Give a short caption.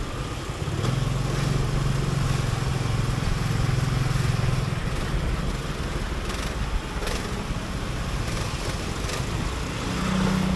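Motorcycle engine running at low speed, easing off and picking up again several times, with street noise around it.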